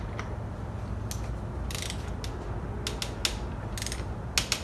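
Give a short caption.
Ratchet head of a torque wrench clicking in short, uneven runs as the front fork pinch bolts are tightened toward 228 inch-pounds.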